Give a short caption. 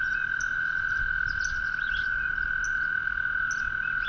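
Chorus of frogs calling in a marsh.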